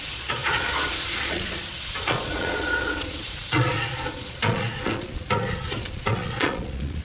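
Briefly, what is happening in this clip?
Water sizzling on a hot steel griddle top while a metal scraper is pushed across it, steam-cleaning the seasoned surface.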